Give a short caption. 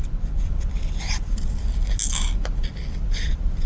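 Small spring-loaded craft scissors snipping around a stamped flower in a piece of card: short, irregular snips and scrapes at an uneven pace.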